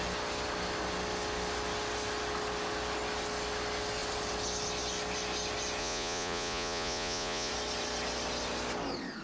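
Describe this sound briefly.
Electric pressure washer running, its motor and pump humming steadily under the hiss of the water spray on the car body.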